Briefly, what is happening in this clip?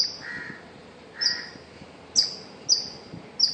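Outdoor ambience.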